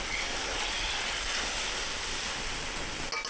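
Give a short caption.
Meat sizzling in a hot cauldron, a steady hiss.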